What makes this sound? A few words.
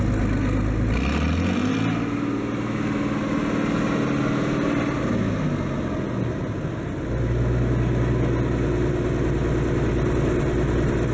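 tractor engine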